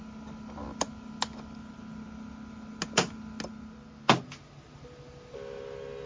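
Small electric motor drive of a model railway indexing turntable humming, with sharp mechanical clicks from control-panel push-buttons and the solenoid latch, the loudest click about two-thirds of the way through. The hum then stops, and a higher hum starts near the end as the deck begins to turn.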